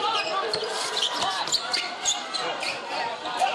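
Basketball bouncing on a hard outdoor court during play, a string of short sharp thuds over the chatter of players and spectators.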